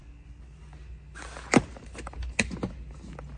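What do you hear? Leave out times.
Scattered knocks and clicks with brief rustling.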